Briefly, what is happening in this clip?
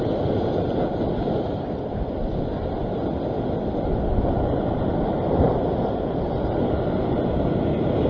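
Ocean waves surging and washing over a rock ledge.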